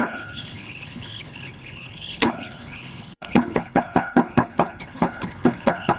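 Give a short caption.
Cleaver chopping garlic on a wooden chopping board. A few scattered knife strikes come first.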